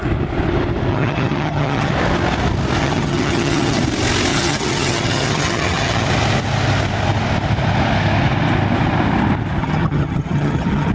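Twin-engine Canadair water bomber flying low overhead, its engines and propellers droning. The sound swells to its loudest about three to five seconds in as the plane passes, then fades as it moves away. A single sharp click comes near the end.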